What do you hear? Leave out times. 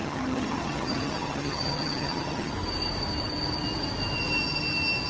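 Madrid Metro train pulling into an underground station and coming to a stop, with a steady rumble and hum.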